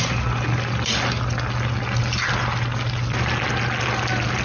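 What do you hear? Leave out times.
Pot of squash and vegetables in coconut milk simmering, bubbling with about five sharp ticks or pops spread through, over a steady low hum.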